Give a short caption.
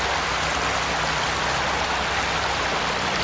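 Steady rush of shallow water running down a narrow ditch beside a path.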